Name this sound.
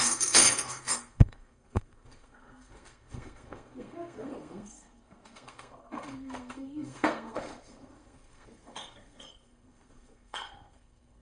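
spoons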